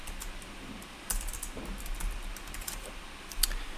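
Typing on a computer keyboard: a scattering of irregular key clicks.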